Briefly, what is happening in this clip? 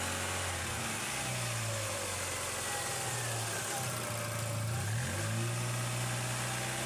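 Chevrolet Cruze 1.6-litre F16D3 (E-TEC II 16V) four-cylinder petrol engine running at raised revs, its pitch dropping and climbing back several times as the throttle is eased and reopened.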